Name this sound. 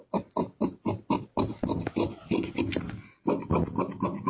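scissors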